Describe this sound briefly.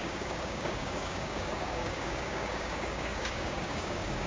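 Heavy rain mixed with hail pelting a paved street: a steady, even hiss of drops hitting the wet road, with faint scattered ticks.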